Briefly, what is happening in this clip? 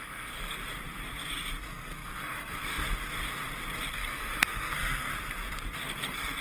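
Steady rushing noise of skiing fast downhill: skis hissing and scraping over packed snow, with wind buffeting a helmet-mounted camera.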